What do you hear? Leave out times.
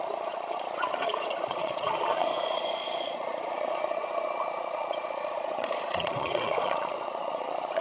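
A scuba diver breathing underwater through a regulator.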